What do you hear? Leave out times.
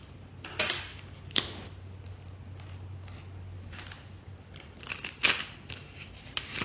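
Felt-tip marker caps clicking off and on.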